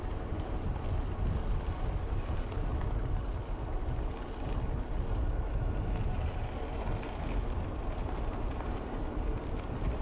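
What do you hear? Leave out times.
Steady wind rush on the microphone mixed with the rumble of a fat-tyre electric bike rolling along the trail at speed.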